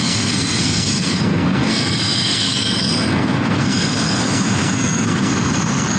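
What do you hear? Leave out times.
Freight train's double-stack container cars and trailer-carrying flatcars rolling past, a loud steady rumble of steel wheels on rail, with high-pitched wheel squeal coming and going.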